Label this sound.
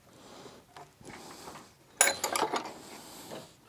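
router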